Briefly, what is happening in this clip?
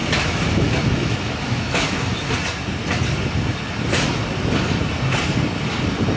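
Passenger train coaches rolling into a station, heard from an open doorway: a steady rumble of wheels on track with irregular clicks and clacks over the rails.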